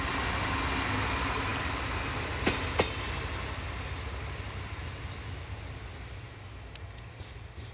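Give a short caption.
Siemens Desiro diesel multiple unit passing close, its low engine rumble and running noise joined by a few sharp wheel clicks. The sound fades steadily as the train pulls away into the distance.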